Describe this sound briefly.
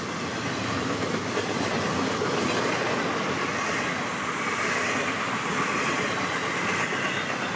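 Double-stack intermodal freight cars rolling past, a steady rumble and clatter of steel wheels over the rail joints that holds at the same level throughout.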